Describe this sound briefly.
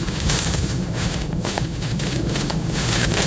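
Dry wheat stubble crunching and crackling underfoot in uneven surges, close to the microphone.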